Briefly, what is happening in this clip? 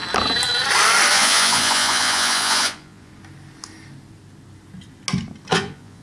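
Cordless drill-driver unscrewing the centre screw of a wall socket's cover plate.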